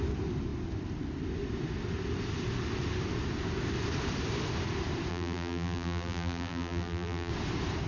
Troon, Camborne, Cornwall, UK - Howling Wind
Very windy day, the sound is the wind passing over electrical wires and through the hedgerows. Recorded with DPA4060 microphones and a Tascam DR100.
31 January 2015, 11:00